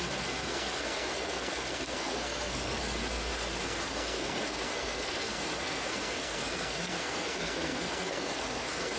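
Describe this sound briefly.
Steady splashing and rushing water from a turning wooden water-scooping wheel (Wasserschöpfrad), its buckets pouring water out as they come over the top.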